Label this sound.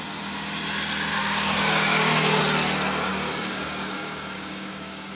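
vehicle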